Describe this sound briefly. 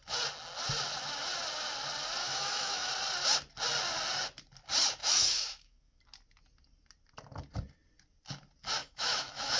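Cordless drill with a step drill bit boring a hole through a PVC pipe cap.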